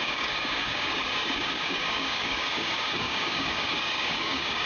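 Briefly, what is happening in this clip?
Steam locomotives letting off a steady hiss of steam.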